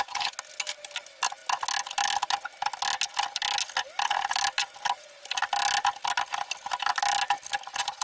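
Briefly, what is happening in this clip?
Rubber mallet striking a wooden pallet to knock its slats loose: many quick, irregular knocks one after another.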